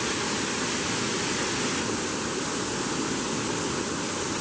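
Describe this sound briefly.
Water pouring through a river sluice gate and churning into white water below the weir: a loud, steady rush.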